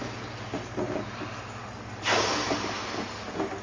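A person inflating a latex balloon by mouth, with soft blowing and one sharp rush of breath a little over two seconds in.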